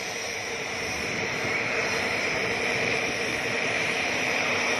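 Helicopter's turbine engines running on the ground, a steady whine and rush that holds level throughout.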